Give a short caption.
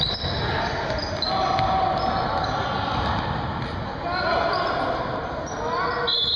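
Basketball game play in a reverberant gym: the ball bouncing on the hardwood court, sneakers squeaking in short high squeals, and players' voices calling out.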